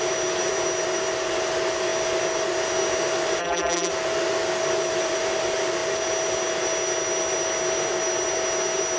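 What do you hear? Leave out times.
Dirt Devil canister vacuum cleaner running: a steady motor drone with a high whine over the rush of air.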